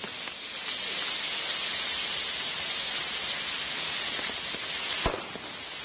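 Spinning ground-firework wheels burning, a steady loud hiss of spraying sparks, with one sharp bang about four and a half seconds in.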